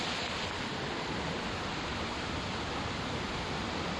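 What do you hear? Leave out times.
Steady rush of a fast-flowing rocky jungle stream cascading over boulders.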